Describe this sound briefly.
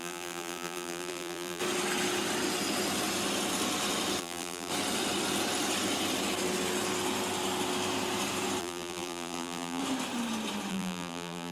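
Parkside PWH 2800 B2 electric roller branch shredder running while crushing fresh branches, a steady motor whine.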